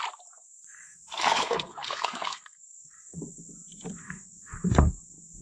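Water splashing and sloshing around a kayak in several separate bursts, the loudest about a second in, with a sharp knock about four and a half seconds in. A steady high hiss runs underneath.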